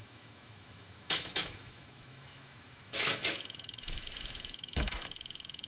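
Pop-up toaster being loaded and switched on: two light clicks, then two sharper clicks as the lever is pressed down, after which the toaster gives a steady high hum. A single low thump comes about four and a half seconds in.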